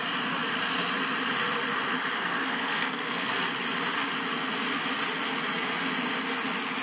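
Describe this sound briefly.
Garrett turboprop engine of a Short Tucano T1 running just after start-up: a steady, loud turbine whine over propeller noise.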